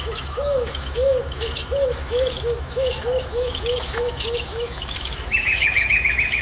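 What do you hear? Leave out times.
Tropical rainforest ambience.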